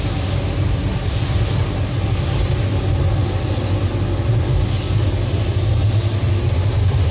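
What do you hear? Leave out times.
Compressed-air hiss of a gravity-feed spray gun spraying silver car paint, over a steady low rumble.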